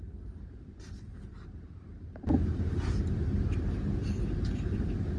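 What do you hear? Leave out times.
Small plastic dollhouse furniture being handled and set down.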